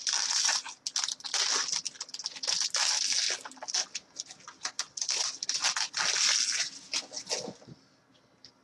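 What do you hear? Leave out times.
Hockey card pack wrapper being torn open and crinkled by hand.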